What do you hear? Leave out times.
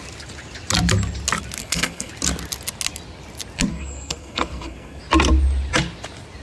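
Irregular sharp cracks and crunches of dry twigs and forest litter breaking under a person moving and crouching, with clothing and gear rustling and a couple of dull low bumps on the microphone. No elk call is heard.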